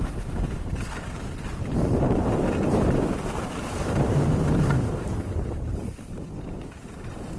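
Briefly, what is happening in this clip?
Loud wind rushing over the microphone of a camera moving fast down a ski slope, mixed with the hiss of snowboard edges carving across packed snow.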